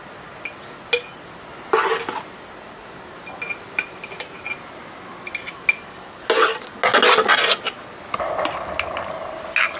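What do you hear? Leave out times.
A metal spoon scraping and clinking against a metal cooking pot and glass jars as thick jam is spooned into the jars, with scattered knocks as the jars are set down on a wooden table.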